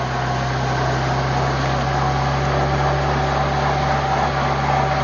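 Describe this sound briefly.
Motorcycle engine running steadily under a constant rush of wind and road noise, heard from the camera motorbike following a time-trial cyclist.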